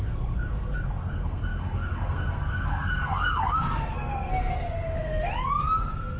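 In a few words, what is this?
siren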